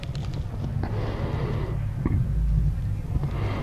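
A man breathing slowly and deeply, soft airy breaths over a low room hum, with one faint click about two seconds in.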